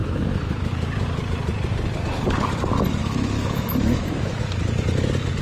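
Off-road motorbike riding along a rough dirt single track: a steady rumble of wind on the microphone mixed with the rattle of the bike over the bumps.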